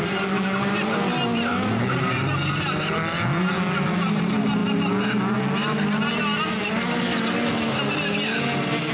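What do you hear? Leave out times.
Several race car engines revving hard on a dirt bilcross track, their pitch climbing and dropping again and again as the cars accelerate, shift and lift off for corners.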